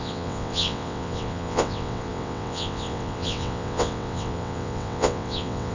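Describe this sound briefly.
House sparrows giving short, irregular chirps, with a few sharp ticks among them, over a faint steady hum.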